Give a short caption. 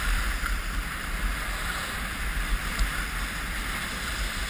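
Skis hissing and scraping over packed snow on a downhill run, with wind rumbling on the camera microphone.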